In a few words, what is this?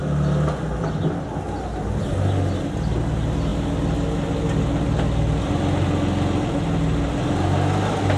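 car engine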